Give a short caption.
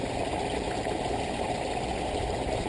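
Small pond waterfall splashing steadily into the water, a dull, even rush of water.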